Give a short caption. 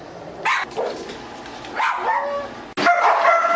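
American Bulldog barking in several short outbursts over its food bowl as a handler stands close: food-aggression guarding.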